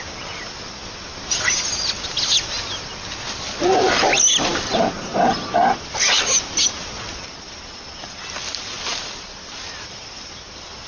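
Young lion-tailed macaques calling while playing in the trees: a run of short squeals and harsh screeches between about one and a half and six and a half seconds in, loudest in the middle, over a faint forest background.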